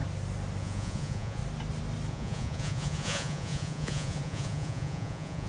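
An engine running steadily nearby, a continuous low hum. A short rustle comes about three seconds in.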